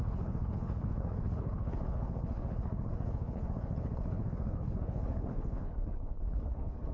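Motorcycle engine running, heard close up through a bike-mounted camera as a loud, steady low rumble.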